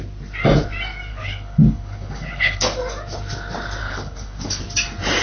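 House cats meowing, a few short meows, begging for food. There are two dull thumps in the first two seconds and a brief rustle near the end.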